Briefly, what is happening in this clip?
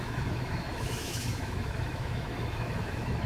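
Steady low rumble with a faint high whine on and off, from the electric motor and propeller of a distant RC Piper J-3 Cub model airplane in flight.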